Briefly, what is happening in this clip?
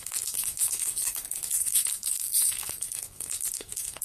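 Foil-lined Magic: The Gathering booster pack wrapper crinkling as it is torn open and pulled apart.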